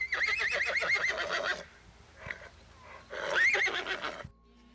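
A horse whinnying twice: a long, quavering whinny, then after a short pause a second, louder one.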